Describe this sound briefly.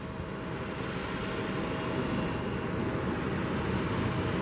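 Aircraft engines running across an airport apron.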